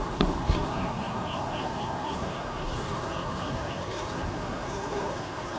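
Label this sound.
sliding door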